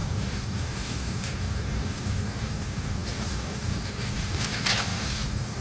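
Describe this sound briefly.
Pot of pasta water boiling on an induction hob: a steady low hum under faint bubbling.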